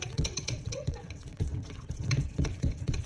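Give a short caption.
Softened cream cheese and butter being stirred and mashed with a spoon in a metal mixing bowl for cream cheese icing.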